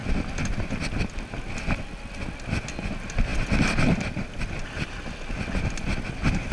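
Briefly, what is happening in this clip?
Juiced RipCurrent electric fat-tyre bike ridden fast over a bumpy dirt trail: a steady rumble from the tyres, with many knocks and rattles from the frame and suspension and a few louder jolts, wind noise on the microphone, and a steady high whine throughout.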